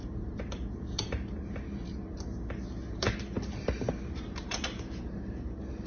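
Irregular clicks and crackles from the plastic cap and seal of a salad-dressing bottle being worked open by hand, over a steady low hum.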